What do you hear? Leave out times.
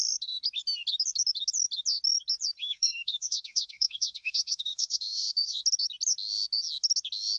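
Many small birds chirping in a dense, unbroken stream of rapid, high-pitched notes.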